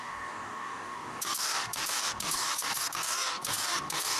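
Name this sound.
brad nailer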